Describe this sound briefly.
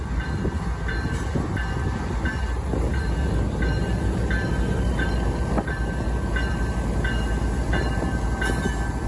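Diesel freight locomotives rumbling past at close range.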